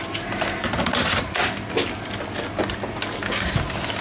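Plastic clicks and knocks from a laptop being tipped up and its battery refitted, with two sharp clicks a little over a second in.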